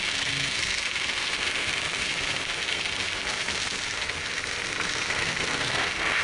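Off-road vehicle engine running steadily while riding a dirt trail, with a steady rush of wind and trail noise that swells briefly near the end.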